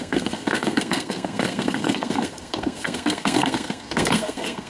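Footsteps of several people climbing stone steps: many irregular taps and scuffs, with a louder thump about four seconds in.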